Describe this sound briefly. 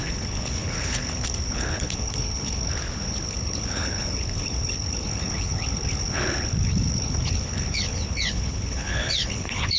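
Outdoor ambience beside a rain-swollen, flooding creek.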